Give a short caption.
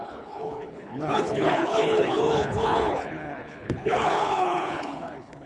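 A crowd of spectators yelling and shouting during an armwrestling match, many voices overlapping.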